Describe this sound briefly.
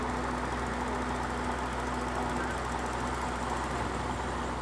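Diesel engine of a Doosan crawler excavator running steadily under load while it digs earth and loads a dump truck.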